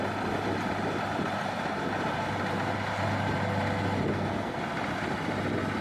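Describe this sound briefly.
Kubota DC70 rice combine harvester's diesel engine running steadily under load while it cuts and threshes rice, with the clatter and rush of the header and threshing machinery over a steady low engine note.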